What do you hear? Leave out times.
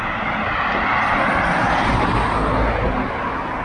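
Road traffic.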